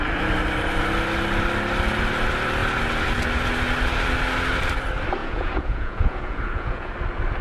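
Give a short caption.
Mercedes-Benz SL65 AMG's twin-turbo V12 heard from inside the cabin at highway speed over steady road and wind noise.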